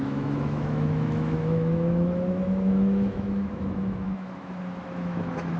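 A Porsche 911 GT3 and a Ford Mustang pulling away up the road, their engine note rising steadily for about three seconds and then fading. Wind buffets the microphone near the end.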